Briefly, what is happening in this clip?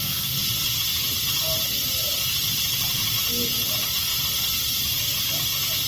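Steady, even hiss of background room tone and recording noise, with no distinct sounds standing out.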